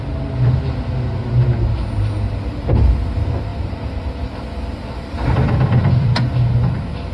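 Interior running noise of a Seibu Tamako Line train (set 263F), with a faint falling whine. A heavy clunk comes about two and a half seconds in, and a louder rush of noise with a sharp click follows near the end.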